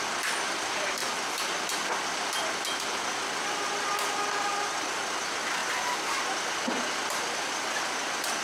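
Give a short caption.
A machete chopping into coconuts.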